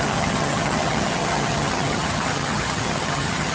Headwaters of the River Des Peres, St. Louis, Missouri, USA - River Des Peres Headwaters
Headwaters of the River Des Peres
Missouri, United States